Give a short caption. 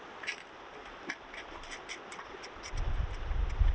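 Steady rush of a flowing river, with scattered small clicks and taps as hands tighten the wing nuts on an aluminum folding sluice box.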